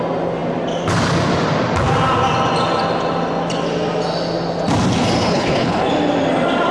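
Volleyball being played: a ball sharply struck by hands and forearms three times, about one, two and five seconds in, with players' voices calling between the hits.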